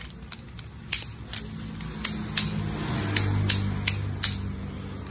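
Baitcasting reel spinning with a low whir that builds from about one and a half seconds in, is strongest near the middle and then dies away slowly. Sharp clicks run through it, coming about three times a second while it spins: a free-running spool that turns smoothly.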